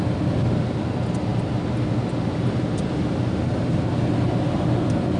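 Steady road noise inside a car's cabin at motorway speed: tyre and engine rumble with a constant low hum.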